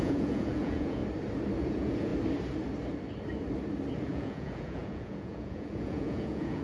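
MTR M-train electric multiple unit pulling into the platform and running past close by, with a steady rumble of wheels and running gear. It is loudest in the first couple of seconds and eases off a little after.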